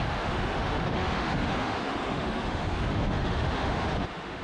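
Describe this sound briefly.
Surf washing onto a sandy beach, a steady rushing wash with wind buffeting the microphone in low rumbles.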